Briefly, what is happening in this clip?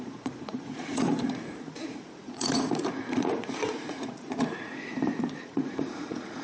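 Small plastic and metal parts of a scale-model car's rear suspension clicking and rattling in irregular taps as they are handled and fitted together.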